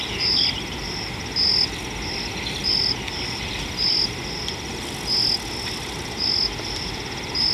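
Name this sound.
insect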